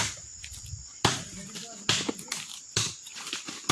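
Machete chopping by hand into a thin tree trunk: about five sharp chops, roughly one a second. Insects buzz steadily at a high pitch behind them.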